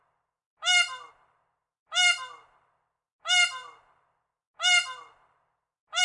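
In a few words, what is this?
peacock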